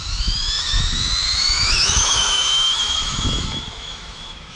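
Arrma Typhon TLR electric RC buggy at full throttle: its brushless motor and drivetrain whine rises in pitch for about two seconds as it accelerates. The whine then holds steady and fades as the buggy speeds away.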